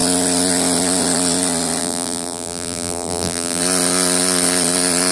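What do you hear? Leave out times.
Pneumatic carving hammer (hand machine) cutting granite, running steadily. It starts abruptly.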